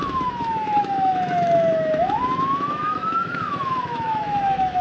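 Ambulance siren wailing in slow cycles of about three and a half seconds: one tone sinks gradually, jumps up abruptly and climbs again before falling. Engine and traffic noise run beneath it.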